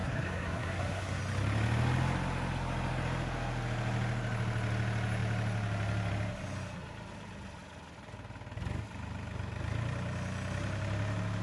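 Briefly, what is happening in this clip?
New Holland 4710 tractor's three-cylinder diesel engine running under load in deep paddy mud, its pitch and level stepping up and falling back several times as the throttle is opened and eased.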